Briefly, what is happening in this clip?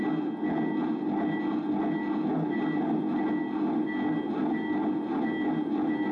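Lionel AC-9 2-8-8-4 O-gauge model steam locomotive's TMCC sound system running: Dyna Chuff steam chuffing with a bell ringing evenly.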